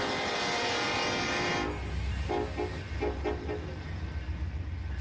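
Norfolk Southern diesel freight locomotives passing close by. The air horn holds a loud chord for about the first two seconds and stops, leaving the heavy low rumble of the engines and the rolling train, with a few brief tones in the middle. The sound cuts off abruptly just before the end.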